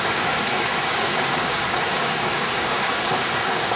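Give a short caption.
Heavy monsoon rain pouring steadily onto trees and foliage, a dense even hiss.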